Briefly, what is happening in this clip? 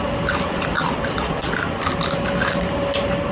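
Close-miked chewing and biting on crispy pata, deep-fried pork knuckle.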